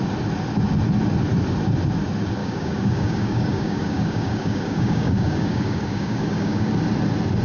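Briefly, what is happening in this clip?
Car being driven, heard from inside the cabin.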